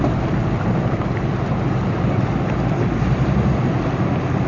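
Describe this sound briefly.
Outboard motors running as boats pass slowly through a channel. First a single Yamaha outboard on a small center-console hums steadily.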